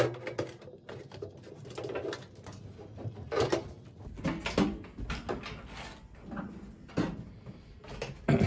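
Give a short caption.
Irregular clicks, taps and metallic knocks from tools and sheet-metal parts being worked while the back panel of a microwave is taken off.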